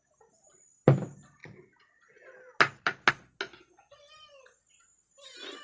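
A cat meows several times. A ceramic mug is set down on a table with a thump about half a second in, and a spoon clinks against a plate a few times around the middle.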